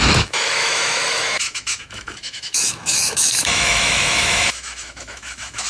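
Sandpaper rubbing and scraping on a 3D-printed plastic case, in several short spells that start and stop abruptly. There is a short knock at the very start.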